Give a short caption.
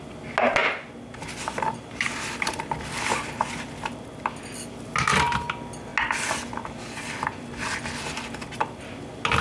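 Chopped ginger pieces dropped by hand into a glass blender jar, with scattered clinks and knocks of the pieces and the plastic lid against the glass.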